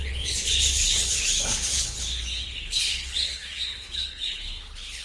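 A flock of budgerigars chattering and chirping continuously, with many short calls overlapping, over a steady low hum.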